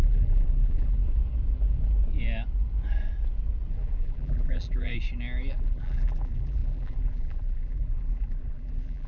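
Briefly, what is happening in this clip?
Heavy, steady low rumble of a fifth-generation Toyota 4Runner on BFGoodrich KO2 all-terrain tyres driving over a washboard gravel road, heard from inside the cabin.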